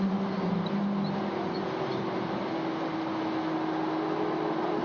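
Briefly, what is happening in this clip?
Boeing 737-300 cabin noise heard from over the wing as the airliner rolls along the runway after landing: a steady roar from the CFM56-3 engines and the wheels, with frequent small rattles of cabin trim.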